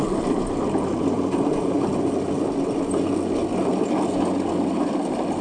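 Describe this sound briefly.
Crawler rice combine harvester's engine running steadily under load, with the clatter and hum of its cutting and threshing machinery.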